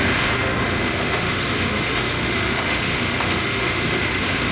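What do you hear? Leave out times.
Metal lathe running steadily with a thin high whine, while a cutoff tool cuts a notch into the spinning workpiece.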